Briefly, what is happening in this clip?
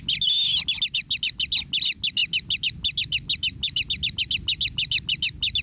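Kingfisher nestlings begging in their burrow nest: a loud, continuous high-pitched rasping chorus.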